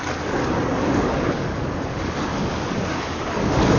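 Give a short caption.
Small waves washing onto a sandy beach.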